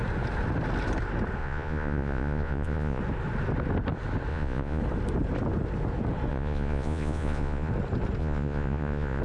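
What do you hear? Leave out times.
Steady wind noise on a bicycle-mounted camera's microphone while riding at about 25 mph.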